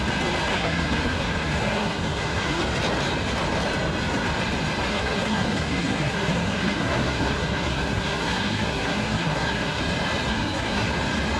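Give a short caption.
Freight train of open wagons rolling past at speed: a loud, steady rumble with wheels clattering over the rail joints, and a faint high tone running through it.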